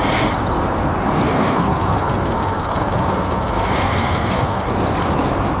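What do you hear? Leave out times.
Male great green bush cricket stridulating, singing to attract a female.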